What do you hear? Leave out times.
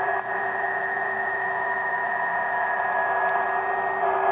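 Ham radio transceiver's audio on an HF band.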